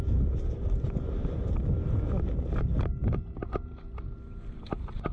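Wind buffeting the microphone with scattered crunching and rustling from footsteps in dry grass; the wind rumble eases about three and a half seconds in.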